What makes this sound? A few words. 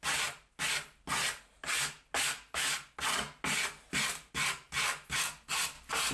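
wood sanding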